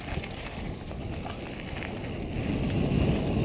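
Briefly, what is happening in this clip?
Mountain bike descending a dirt trail, heard from a helmet-mounted camera: tyres and bike rattling over the ground with wind buffeting the microphone.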